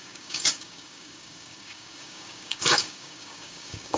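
Two brief rustles of yarn skeins being handled, one shortly after the start and a longer one about three seconds in, against near silence.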